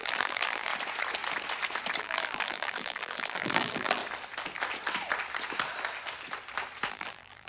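A small group of people applauding, their claps dying away near the end.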